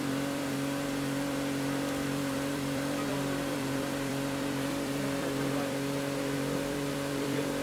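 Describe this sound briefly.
Cleansky electric street sweeper running in place with its water spray on: a steady machine hum holding several fixed tones, over an even hiss of water spraying from the front nozzle bar and the spinning side brushes. A few faint ticks break in now and then.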